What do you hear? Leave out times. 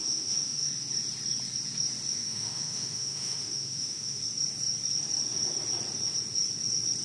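Crickets chirping continuously, a steady high-pitched trill with no pauses.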